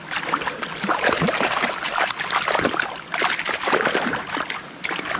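A hooked trout thrashing at the water's surface: a run of irregular splashes, the sign of a lively, fighting fish.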